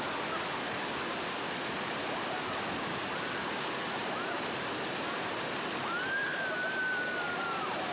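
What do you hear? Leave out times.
Whitewater rapid, a loud steady rush of churning water from the hole holding the raft.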